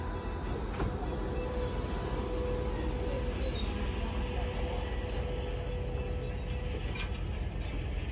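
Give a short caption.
Passenger train cars rolling slowly past close by, steel wheels running on the rails with a steady, thin squeal from the wheels and occasional clicks.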